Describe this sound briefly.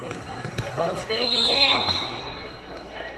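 Volleyball players calling out and shouting in a reverberant gym.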